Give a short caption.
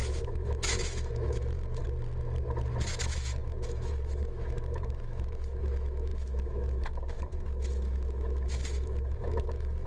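A vehicle driving through deep snow, heard through a camera mounted on its side: a steady low rumble of engine and tyres, with scattered ticks and scrapes from snow spray striking the camera.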